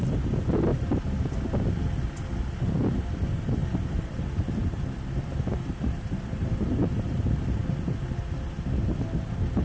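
Wind buffeting the microphone, a heavy, unsteady low rumble.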